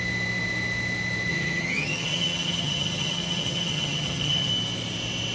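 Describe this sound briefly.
Johnford DMC-1500H vertical machining center's spindle running under power with a steady high whine.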